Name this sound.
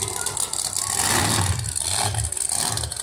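truck engine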